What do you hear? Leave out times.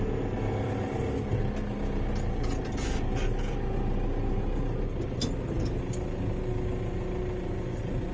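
Case Farmall 75 C tractor's diesel engine running, heard from inside the cab, its speed changing a couple of times as the tractor works.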